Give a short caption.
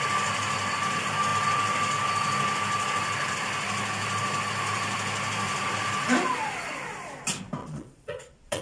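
Countertop food processor running steadily with a motor hum and a constant whine, whipping cake batter.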